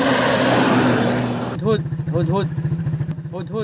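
A pickup truck driving on a dirt track: engine running under a loud rush of wind and tyre noise. About two seconds in the sound changes to the inside of a vehicle cab: the engine runs with a rapid, even low throb while a man speaks in short bursts.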